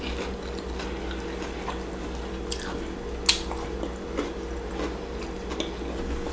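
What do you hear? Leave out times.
Biting into and chewing a deep-fried, beer-battered king crab leg.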